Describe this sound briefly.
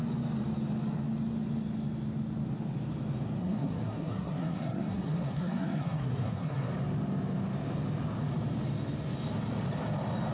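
Vintage modified race cars' engines running at speed around a short oval, a loud steady drone.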